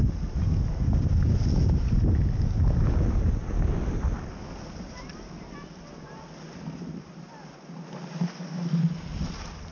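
Wind buffeting a GoPro's microphone while skiing downhill: a loud, gusty low rumble that dies away about four seconds in as the skier slows to a stop.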